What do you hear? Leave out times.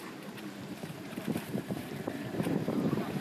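Motorboat engine of a Vigilant 18 aluminium workboat running at speed, a steady drone with slowly drifting pitch, over wind buffeting on the microphone and water noise.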